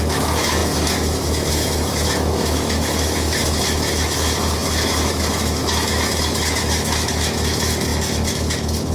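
Forst XR8 tracked wood chipper running at full speed and chewing through orchard prunings: a steady engine hum under a dense shredding hiss of wood being chipped, which thins a little near the end.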